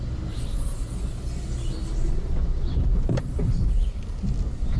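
Pickup truck engine running with a steady low rumble while the truck sits stuck in deep water, with a few knocks about three seconds in.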